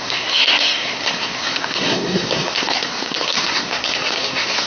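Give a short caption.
Several cats chewing raw fish and crunching fish bones: a run of irregular sharp crunches and clicks.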